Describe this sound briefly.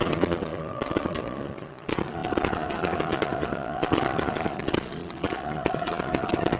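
Fireworks and pyrotechnics crackling and banging in rapid, dense succession.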